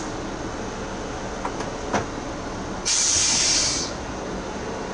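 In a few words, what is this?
bus air brakes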